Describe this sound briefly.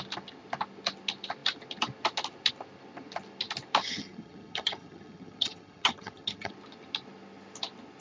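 Typing on a computer keyboard: quiet, irregular keystrokes clicking in quick runs and short pauses.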